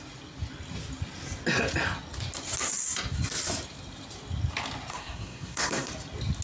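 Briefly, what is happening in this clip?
A hand wiping and rubbing across a cutting table's smooth tabletop with a cloth, in several short scraping strokes with light knocks between them.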